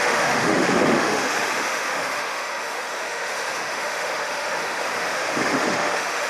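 Semi truck stuck in deep snow, its diesel engine running under a steady rushing noise that swells slightly twice.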